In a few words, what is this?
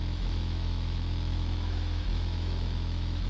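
car subwoofer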